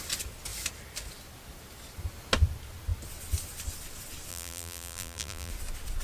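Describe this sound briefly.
Ink blending tool dabbed and rubbed over a paper stencil.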